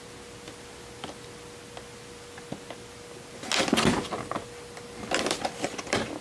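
A cardboard toy box with a clear plastic window being handled and turned. At first there are only a few faint ticks; from about three seconds in, the plastic window and cardboard crackle and click in short clusters.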